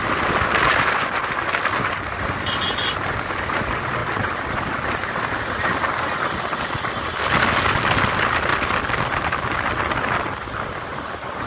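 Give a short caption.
Wind rushing over the phone's microphone on a moving motorcycle, a steady gusty noise with the engine running underneath.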